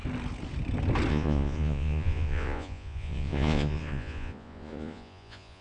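Mountain bike riding along a dirt trail: wind rushing over the camera microphone mixed with the rumble of knobby tyres over dirt and a wooden boardwalk, swelling louder about a second in and again near four seconds, then easing off.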